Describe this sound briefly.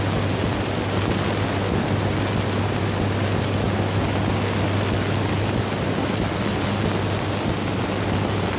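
Steady hiss of an old 1930s film soundtrack, with a low steady hum beneath it and no other sound.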